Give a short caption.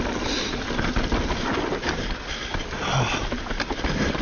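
Mountain bike riding down a dirt singletrack: continuous tyre and trail noise with frequent knocks and rattles as the bike goes over bumps.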